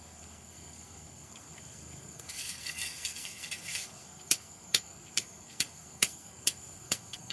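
Hand tools working wet concrete: a stretch of scraping, then a run of about eight sharp taps, a little over two a second. A steady high-pitched insect drone runs underneath.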